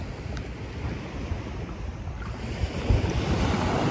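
Small waves lapping and washing onto a sandy shore, getting a little louder about two and a half seconds in, with wind rumbling on the microphone.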